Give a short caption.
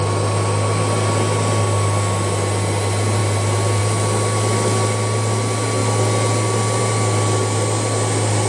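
Kirby Legend II upright vacuum cleaner running steadily on carpet: a loud, even motor noise with a low hum and a steady high tone.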